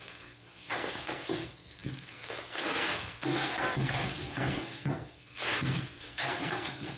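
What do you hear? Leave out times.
Thin plastic bags crinkling and rustling in irregular bursts as they are handled and filled.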